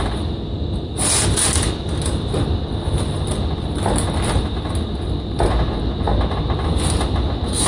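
A metal fork prodding and scraping into the crisp, flaky tops of baked puff pastry shells on a baking tray, with faint crackling and rubbing, to flatten the puffed centres. It is louder about a second in and gives a knock near the end.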